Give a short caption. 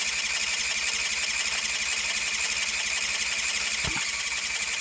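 Electric starter cranking a cold 20 hp Briggs & Stratton V-twin engine without it catching: a steady high whine over a fast, even chug of compression strokes. The engine will not fire, which the owner puts down to flooding.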